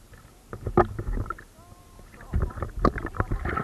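Sea water sloshing and splashing against a camera held at the waterline, in two bursts: one about half a second in, and a longer one near the end.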